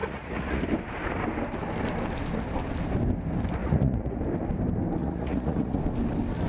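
Loud thunder from a close lightning strike: a sharp crack at the very start, then continuous rumbling.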